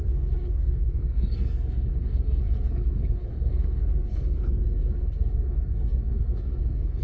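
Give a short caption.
Steady low rumble and hum of a car's engine idling, heard inside the closed cabin, with faint small clicks of chewing throughout.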